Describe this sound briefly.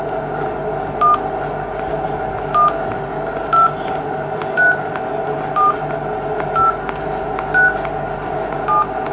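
Alcatel 2053D flip phone's keypad dial tones as digits are pressed one at a time.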